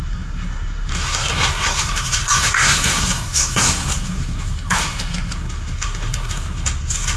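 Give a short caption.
Toyota LandCruiser Troopy engine idling steadily, with metallic clanks and rattles of a steel farm gate being handled.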